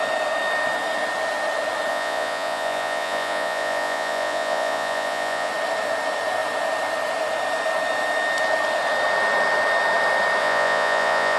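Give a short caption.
BioLite CampStove's built-in fan running steadily, forcing air into the fire burning in the chamber.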